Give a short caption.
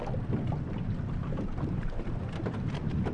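Wind buffeting the microphone over splashing water, with many short, sharp splashes.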